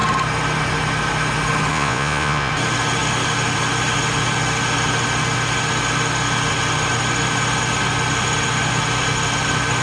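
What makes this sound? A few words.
metal lathe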